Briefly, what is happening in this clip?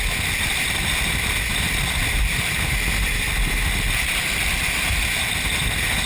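Open passenger boat under way: steady wind buffeting the microphone in uneven low gusts over a constant hiss of water and boat noise.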